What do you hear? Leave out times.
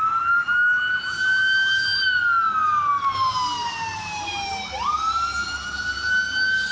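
Police sirens.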